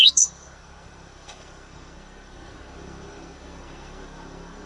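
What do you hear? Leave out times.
Cinereous tit (gelatik batu) singing.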